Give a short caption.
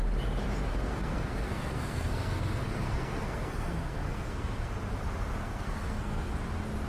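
City street traffic: a steady wash of passing cars and motorbikes.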